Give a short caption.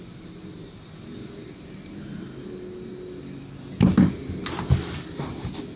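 Plastic Pyraminx puzzle being turned by hand.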